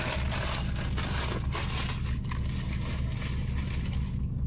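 Rustling and crinkling of a takeout bag and plastic food containers being rummaged through, steady for about four seconds and then stopping, over a steady low hum.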